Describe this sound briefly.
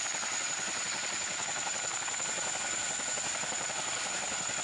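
Boeing CH-47 Chinook tandem-rotor helicopter running with both rotors turning: a steady rapid rotor chop under a high, steady turbine whine that creeps slightly upward in pitch.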